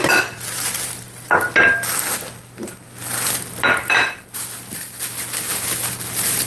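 Glass pie plates clinking as they are set down and knocked on a wooden butcher block: a few sharp clinks, one ringing briefly about one and a half seconds in.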